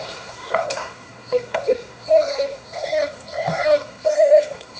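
A dog whining: a string of short, high, arching whimpers, about eight in all, with a few light clicks and knocks among them.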